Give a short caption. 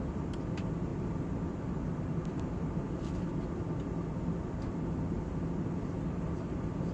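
Jet airliner in cruise heard from inside the cabin: a steady rush of airflow and engine drone, heaviest in the low end, with a faint constant hum over it.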